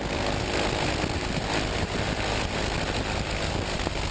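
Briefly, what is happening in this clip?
Open-cockpit biplane's engine and propeller running steadily at low power as the plane taxis, loud and unchanging.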